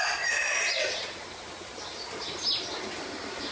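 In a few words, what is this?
rooster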